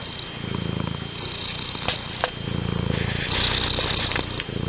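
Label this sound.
cat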